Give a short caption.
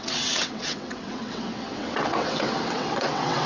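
Old electric hand planer being handled and set down on a wooden workbench.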